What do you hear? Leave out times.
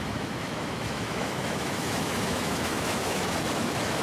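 Sea waves breaking and washing up a pebble beach.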